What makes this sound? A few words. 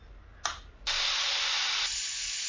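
power tool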